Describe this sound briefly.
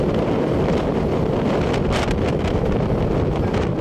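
Wind buffeting the microphone on a speedboat running at speed over open sea, over a steady low rumble of the boat and water.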